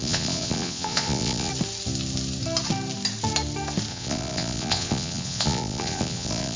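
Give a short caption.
Chopped garlic and onion sizzling in hot oil in a metal wok, stirred with a spatula, with frequent sharp clicks and crackles throughout.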